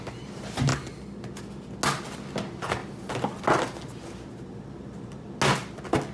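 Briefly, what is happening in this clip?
Clear plastic packaging of a new shower curtain and its rings being handled and opened, with scattered sharp crinkles and clicks.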